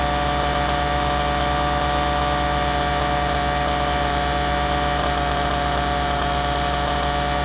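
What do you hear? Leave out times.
Motor and propeller of a flying aircraft running at a steady, unchanging speed: a constant whine with a low buzz beneath it, picked up close by the onboard camera.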